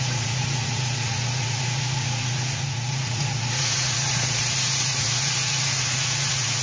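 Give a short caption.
Minced onion, scallion, bell pepper and thyme sizzling in hot melted butter in a frying pan, over a steady low hum.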